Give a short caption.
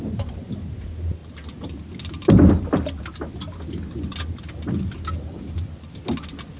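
Spring lake ice cracking and shifting along the shore: scattered pops, knocks and low thuds.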